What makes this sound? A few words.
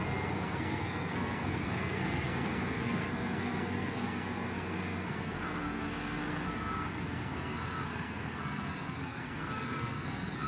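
wheel loader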